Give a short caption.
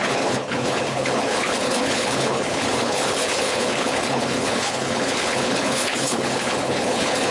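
A small engine running steadily, with a few short knocks and scrapes over it.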